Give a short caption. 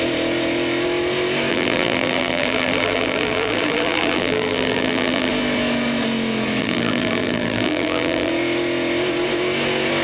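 Race car engine running at speed, heard from on board.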